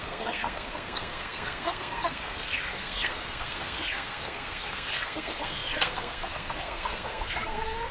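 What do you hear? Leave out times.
A flock of chickens clucking and calling while feeding.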